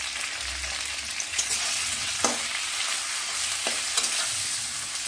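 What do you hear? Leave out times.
Whole brinjals and flat beans sizzling in hot mustard oil in an aluminium kadai as they are stir-fried with salt and turmeric. A metal spatula turns them, scraping and clicking against the pan a few times.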